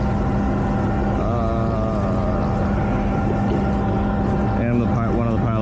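Steady drone of a powered-up business jet's running power equipment, with constant hum tones under an even rushing noise. A voice is heard briefly about one and a half seconds in and again near the end.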